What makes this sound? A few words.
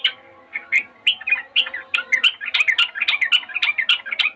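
bulbul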